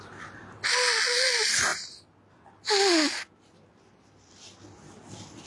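A person's two loud, sudden bursts of breath close to the microphone, each carrying a falling voiced tone. The first lasts about a second and the second is shorter, like a sneeze or cough.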